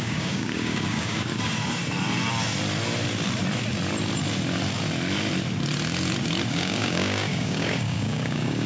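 Several dirt bike engines revving and running under load on a steep dirt hill climb, their pitches overlapping and rising and falling as the riders work the throttle.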